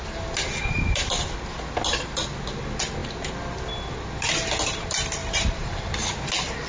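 Spoons and forks clinking and scraping against plates while eating: a scatter of irregular light clicks and taps.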